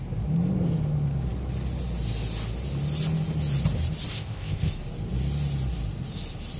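BMW X6 engine and drivetrain heard from inside the cabin while creeping over a muddy off-road track, the engine note rising and falling a few times with light throttle. Short bursts of hiss from the tyres and mud come through over the low rumble.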